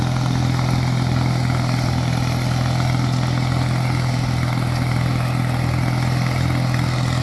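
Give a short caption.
Allis-Chalmers T816 garden tractor's engine running steadily under load while mowing with its 48-inch mower deck engaged.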